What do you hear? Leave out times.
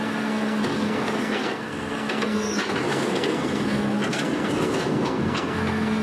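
Rear-load garbage truck's diesel engine held at raised revs to drive the container-lift hydraulics, with metal clanks and bangs from the steel commercial container.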